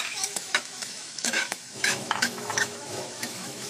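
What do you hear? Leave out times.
Diced ham and mushrooms sizzling in a nonstick frying pan, with a spatula scraping and clicking against the pan as they are stirred.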